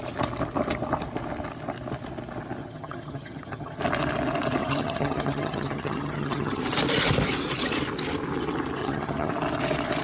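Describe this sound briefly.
Pot of chicken, cabbage, shiitake and daikon boiling: a steady bubbling hiss with fine crackles.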